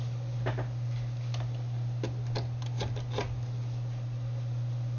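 Steady low hum of a 200-watt permanent-magnet motor spinning a flywheel. A few light clicks and knocks are scattered through the middle as someone handles things close by.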